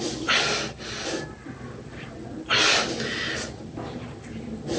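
A man breathing hard from exertion while doing push-ups, with forceful exhales; the two strongest come about half a second in and near three seconds in.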